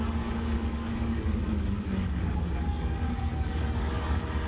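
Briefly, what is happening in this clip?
Mk1 Mazda MX-5 race car's four-cylinder engine running hard at racing speed.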